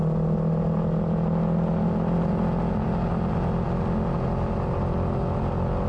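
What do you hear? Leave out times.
Kawasaki Versys 650's parallel-twin engine under way, its pitch dropping and climbing again several times as the throttle is rolled off and opened through the curves, with wind rush underneath.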